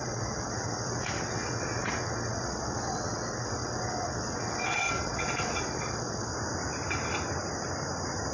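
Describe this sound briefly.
Steady, high-pitched chorus of insects in dense tropical greenery, with a few scattered sharp clicks and knocks of equipment being handled.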